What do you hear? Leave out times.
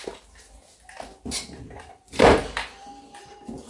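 Scattered knocks and thuds of watches and a cardboard watch box being handled on a table.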